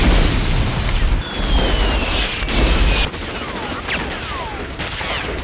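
Artillery bombardment: heavy explosions rumbling for about three seconds, with a long falling shell whistle among them. Then a lower din of battle noise.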